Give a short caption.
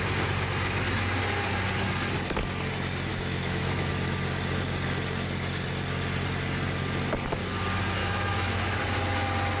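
Ursus C-360 3P tractor's three-cylinder Perkins diesel running steadily under load while pulling a mounted plough, heard from the driver's seat.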